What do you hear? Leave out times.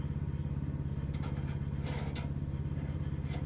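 Woodland Mills portable bandsaw mill's engine running steadily at idle.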